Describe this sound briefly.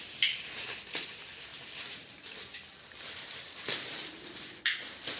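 Plastic packaging being handled: a plastic courier mailer and a clear polythene wrap crinkling and rustling as they are pulled open and off, with a few sharp crackles.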